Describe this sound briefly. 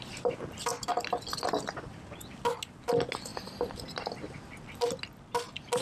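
A small hatchet splitting kindling on a log.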